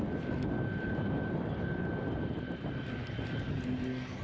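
Electric motor and propeller of a Slick 580 RC aerobatic plane (Kontronik KSG motor) in flight: a thin, steady whine over a heavy rumble of wind on the microphone. Near the end the motor sound grows fuller.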